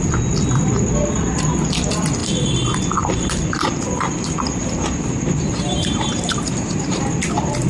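Close-up mouth sounds of chewing a handful of rice and chicken curry, with scattered small wet clicks. Fingers mix rice on a metal plate, and the sharpest click comes about three and a half seconds in.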